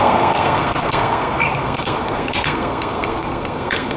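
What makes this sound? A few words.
cat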